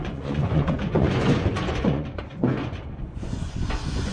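Aerosol can of marker paint hissing as it sprays onto a cow's hide, with a longer steady burst in the last second or so, over a low rumble and occasional knocks.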